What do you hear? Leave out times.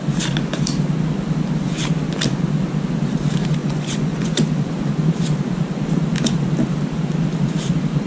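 Pokémon trading cards being flipped one at a time off a hand-held stack.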